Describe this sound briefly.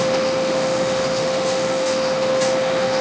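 Industrial sheet-feeding machine with a roller conveyor running steadily, giving a constant hum.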